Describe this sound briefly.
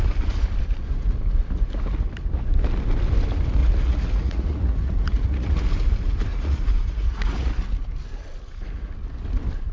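Mountain bike rolling fast down a dirt forest trail: tyre and trail noise with scattered sharp knocks and rattles, over a heavy rumble of wind on the camera microphone. No freewheel ticking is heard, because the rear hub is a Kappstein Silent Freewheel Hub with a roller clutch, which runs silently.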